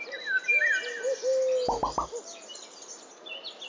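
Birdsong: several birds chirping and trilling high up, over a lower wavering hooting call. Two or three quick, loud upward sweeps come about two seconds in.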